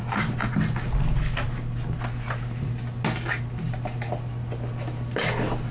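Scattered light clicks and knocks of a hard plastic display cube and cardboard boxes being handled and set down on a table, over a steady low hum.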